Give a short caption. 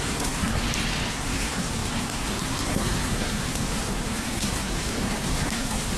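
Steady rain falling, an even hiss sprinkled with scattered sharp drop clicks.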